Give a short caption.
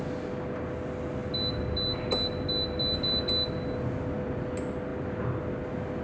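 Touch-control panel of a glass-panel bathroom heater beeping as a finger taps its buttons: short, identical high beeps in quick runs of several, three runs in all, over a steady hum.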